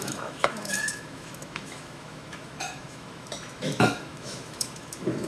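Metal handcuffs clinking in scattered light clicks as cuffed hands move, with a short, louder low vocal sound about three and a half seconds in.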